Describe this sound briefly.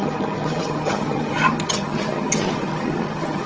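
Metal utensils and pans clanking.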